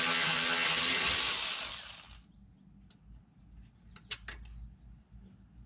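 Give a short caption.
Irregular sharp clicks of a hand ratchet and metal tools working the brake caliper bracket bolts.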